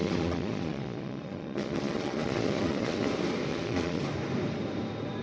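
A string of firecrackers going off in a rapid, continuous crackle, opening with a sharp bang and growing denser about a second in.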